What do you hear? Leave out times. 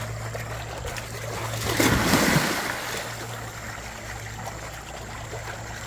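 A dog splashing into a swimming pool and swimming after a thrown toy.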